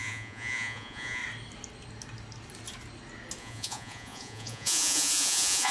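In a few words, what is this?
frying food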